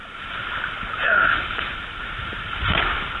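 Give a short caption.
Tall grass rustling and brushing against the microphone as people push through dense stalks.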